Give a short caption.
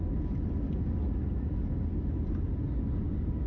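Airbus A321neo engines and airflow heard from inside the passenger cabin: a steady, loud, low rumble with a faint, steady whine over it.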